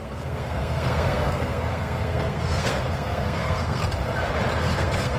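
Heavy diesel demolition machinery running steadily, with scattered knocks and crackles on top.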